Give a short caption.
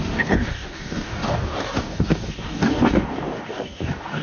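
Irregular knocks, thumps and scraping against the rubber tube of an inflatable boat as a netted bluefin tuna is wrestled alongside.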